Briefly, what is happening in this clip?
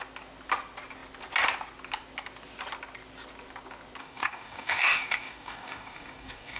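Hard plastic toy parts being handled and fitted together: scattered light clicks and taps.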